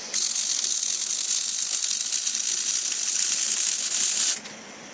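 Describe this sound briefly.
MIG welder arc crackling in three welds on a steel tube axle.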